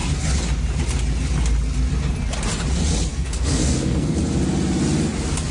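350 Chevy V8 of a 1979 Jeep CJ-5 running under load, heard from inside the cab as a deep, steady rumble. About four seconds in, the engine note shifts higher.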